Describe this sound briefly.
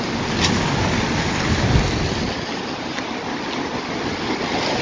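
Steady rush of a river in flood, its fast brown water running high below a bridge.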